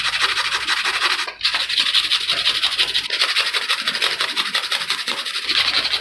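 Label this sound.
sandpaper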